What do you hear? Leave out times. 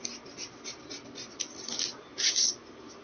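A small knife and fingers peeling the thin skin off a jicama root: irregular short scraping and tearing sounds, some in quick clusters.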